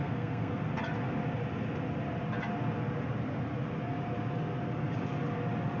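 Steady shipboard machinery drone with a thin steady whine, in the space around a lit garbage incinerator. Two light knocks come about a second and a half and two and a half seconds in.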